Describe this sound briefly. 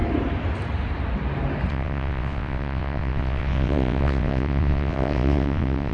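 Outdoor ambience of distant motor traffic: a steady low rumble.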